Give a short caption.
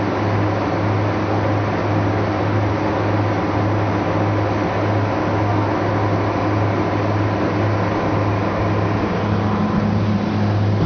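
Steady machine hum of a running refrigeration condensing unit.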